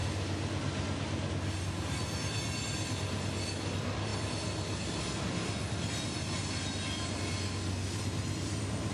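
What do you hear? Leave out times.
Loaded steel coil freight train rolling past close by, working upgrade.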